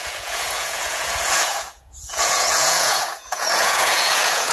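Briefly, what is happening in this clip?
Radio-controlled snowmobile's low-kV (2650kv) brushless electric motor and track running in spells as it is driven over snow, the motor pitch rising and falling with throttle.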